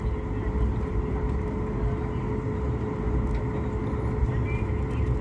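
Steady airliner cabin noise as the jet taxis: a low rumble of engines and airflow with a steady whine on top.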